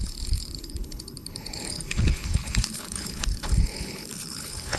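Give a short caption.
Wind buffeting the microphone in irregular gusts of low rumble.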